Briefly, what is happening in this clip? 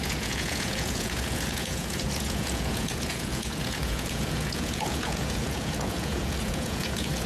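Meat, eel and seasoned pollack sizzling steadily on a hot griddle. Scattered clicks and a few short scrapes come from metal tongs and kitchen scissors working the food on the pan.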